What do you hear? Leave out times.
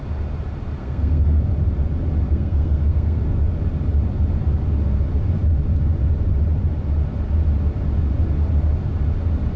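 Road and tyre noise inside the cabin of a Waymo Jaguar I-PACE, an electric car, driving along a city road.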